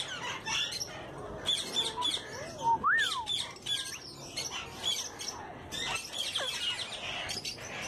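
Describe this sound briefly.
A large flock of caged parakeets chattering and screeching together: a dense, unbroken mass of high chirps, with now and then a single louder squawk sliding up and down in pitch.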